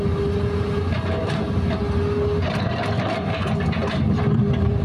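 Hitachi hydraulic excavator's diesel engine running hard while the bucket digs into soil and rock, with a steady high tone that drops out for a second or two midway and returns, and scattered knocks of earth and stones.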